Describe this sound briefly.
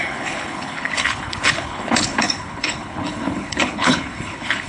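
Latches and bolts on a Cheval Liberté horse trailer's doors being worked open.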